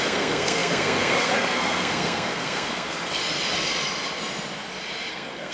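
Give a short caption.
An ÖBB Cityjet electric multiple unit pulls out of an underground station platform.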